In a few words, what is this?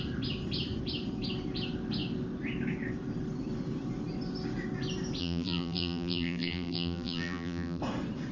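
bird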